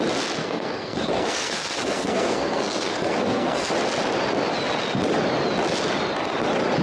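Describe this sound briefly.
Dense, unbroken fireworks barrage, many rockets and firecrackers going off together in a constant crackle of bangs.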